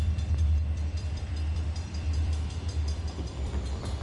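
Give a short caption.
Steady low rumble of approaching EMD SD40-2 diesel locomotives.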